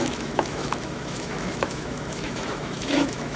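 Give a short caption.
A slotted spoon stirring corn kernels through a creamy sauce in a skillet: soft wet squishing, with several light scrapes and taps of the spoon against the pan.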